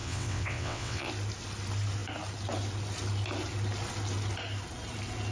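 Onions, garlic cloves and whole dry red chillies sizzling in hot oil in a nonstick kadai while a spatula stirs them, with about six scrapes or knocks of the spatula against the pan.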